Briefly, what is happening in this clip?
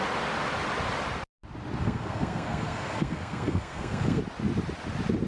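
Gusty wind on the microphone: a low rumble that keeps swelling and dipping.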